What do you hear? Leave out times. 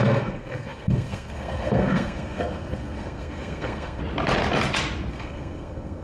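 Cardboard shipping box being opened by hand: its flaps are pulled back, with cardboard rustling and scraping in a few short spells.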